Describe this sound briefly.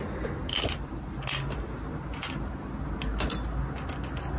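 Several faint, scattered clicks and taps of small airsoft pistol parts and hand tools (picks, screwdriver) being handled on a workbench mat.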